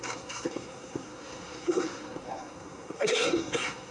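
A person coughs twice in quick succession about three seconds in, over the faint sounds of a crowd in a large hall.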